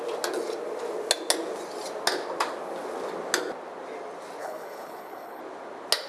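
Metal ladle clanking and scraping against a wok while stir-frying chicken and vegetables, over the steady rush of a gas wok burner. The clanks come every second or so and thin out about three and a half seconds in.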